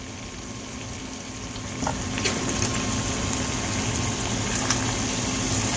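Ribeye steaks with sliced peppers, onions and mushrooms sizzling and bubbling in their juices in a skillet, a steady sizzle that grows a little louder about one and a half seconds in. A few light clicks of a fork against the pan and a steady low hum underneath.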